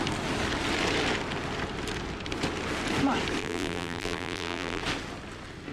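Plastic garbage bag full of shredded paper rustling and crinkling as it is handled, with many small crackles, dying away near the end.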